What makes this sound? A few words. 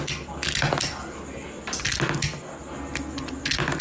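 pellet magazine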